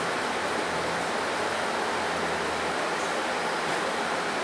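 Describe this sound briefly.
Cabin noise of a Mercedes-Benz Citaro city bus under way: a steady rush of engine and road noise, with a low engine note that comes and goes as the bus drives through the curves.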